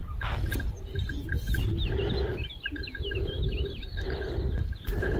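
Swiss hounds baying repeatedly, short calls at an even pitch coming about once or twice a second. A songbird twitters briefly about one and a half seconds in, over a low wind rumble.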